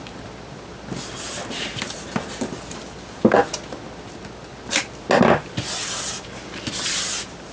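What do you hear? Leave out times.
Double-sided tape being run off its roll along the edge of a cardstock piece, with a few sharp clicks and snips of scissors cutting the tape and scratchy stretches of tape and paper being handled.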